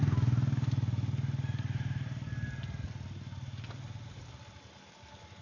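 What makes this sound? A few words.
motorcycle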